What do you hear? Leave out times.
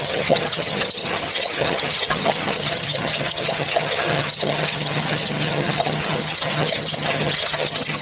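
Heavy rain, with runoff from a plastic sheet pouring and splashing into a full bucket of water.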